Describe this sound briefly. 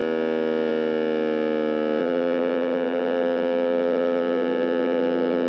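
Rotary electromechanical civil-defence siren winding down.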